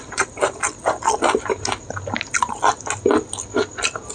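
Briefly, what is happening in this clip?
Close-up chewing of crispy fried chicken coated in chili sambal: wet mouth clicks and crunching, with a few louder crunches.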